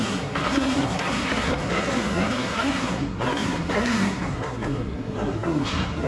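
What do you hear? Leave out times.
Sport motorcycle engine revved hard.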